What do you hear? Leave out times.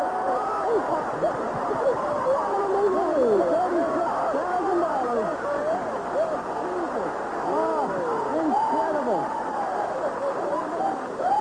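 Game-show studio audience and contestants cheering and screaming at a jackpot win, many voices overlapping in one long unbroken din.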